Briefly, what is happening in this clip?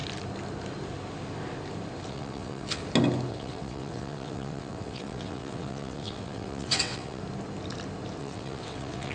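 Hot milk-and-cream mixture being poured over baked phyllo squares in small ramekins.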